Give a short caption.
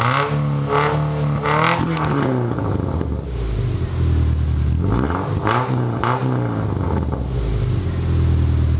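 Subaru Outback boxer engine running through a straight-piped exhaust with the muffler and resonator cut off.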